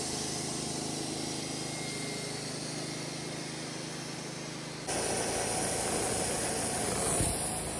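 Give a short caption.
Wood-Mizer LT35 portable bandsaw mill running, its engine and band blade sawing a southern yellow pine cant into boards.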